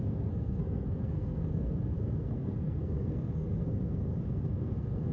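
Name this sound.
airliner cabin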